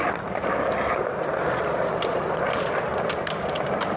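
Skateboard wheels rolling on skatepark concrete: a steady rumble with scattered light clicks, and a sharper click about four seconds in.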